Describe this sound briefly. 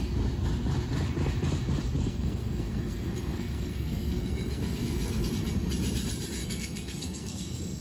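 Freight cars of a CSX train rolling past close by: a steady rumble of steel wheels on the rails, with brief high-pitched wheel squeals now and then.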